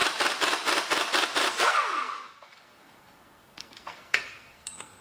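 Pneumatic impact wrench hammering rapidly for about two seconds as it spins the top nut off a rear strut assembly, then a falling whine as it winds down off the trigger. A few light clicks follow as the loosened nut is handled.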